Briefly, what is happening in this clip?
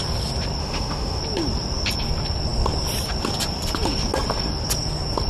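Tennis ball struck with a racket and bouncing on a hard court: a few sharp knocks.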